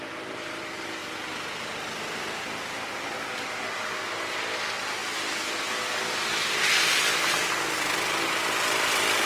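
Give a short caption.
Vehicles going by over a steady engine-like hum.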